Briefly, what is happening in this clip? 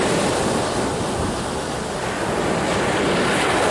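Sea surf: waves breaking and washing up the beach.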